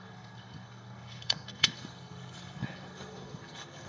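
A few short sharp clicks, the loudest about two seconds in and another near the end, over a faint low steady hum.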